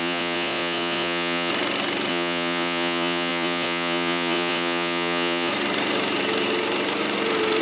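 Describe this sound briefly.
Gasoline engine of a portable band sawmill running steadily as the band blade is pushed through a log.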